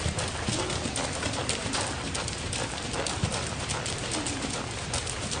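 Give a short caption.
A horse's hooves striking the dirt footing of an indoor arena in a steady run of hoofbeats as it trots.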